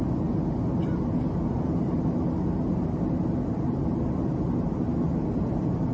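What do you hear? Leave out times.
Steady low rumble of a jet airliner in cruise flight, heard from inside the cabin.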